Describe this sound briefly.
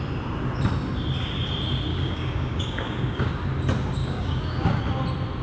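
Indoor volleyball rally: sneakers squeaking again and again on the court floor, with several sharp smacks of the ball being hit, over a steady low rumble.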